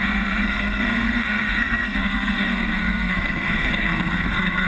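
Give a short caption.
Rotax Max 125cc two-stroke single-cylinder kart engine heard onboard, revving up in long rising sweeps along the straights and dropping back off for the corners, several times over.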